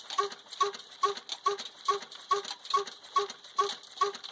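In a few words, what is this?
stationary engine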